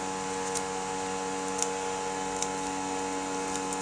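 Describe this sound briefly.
Steady electrical mains hum, with a few faint light ticks scattered through it as small paper pieces are handled.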